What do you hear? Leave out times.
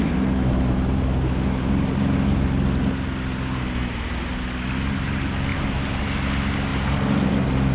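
Jet ski engine running steadily while under way, with water rushing past the hull.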